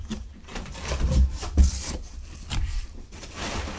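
Crumpled brown packing paper rustling and crinkling as it is pulled out of a cardboard shipping box, with a few dull knocks and bumps against the box.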